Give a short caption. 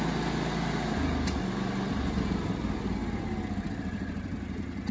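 Kawasaki FS481V air-cooled V-twin engine running steadily on propane with no air filter fitted.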